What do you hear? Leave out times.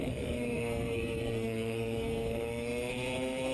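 100cc two-stroke kart engine running hard on track.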